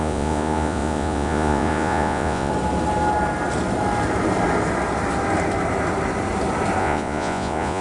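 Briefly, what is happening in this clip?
Boeing 787 jet engines at climb thrust, a steady rumble from overhead with a faint whine that slowly falls in pitch as the airliner moves away.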